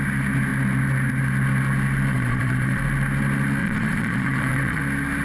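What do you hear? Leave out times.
Austin Seven single-seater's small four-cylinder engine running hard, heard from the car itself.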